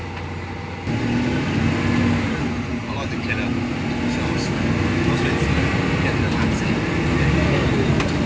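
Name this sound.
bus engine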